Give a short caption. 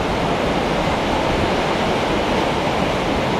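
Muddy floodwater of the Riu Sec in spate, rushing and churning down its channel as a steady noise of turbulent water.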